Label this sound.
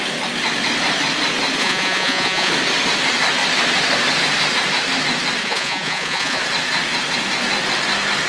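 model train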